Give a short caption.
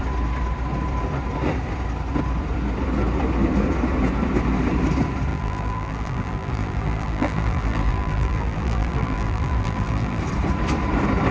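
JR West 221 series electric train running along the track, heard from the driver's cab: steady running noise with a thin whine and occasional wheel clicks over rail joints.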